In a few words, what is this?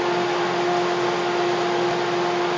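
microwave oven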